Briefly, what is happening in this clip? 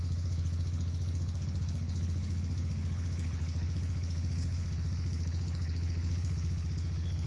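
Benelli Motobi 200's single-cylinder fuel-injected engine idling steadily.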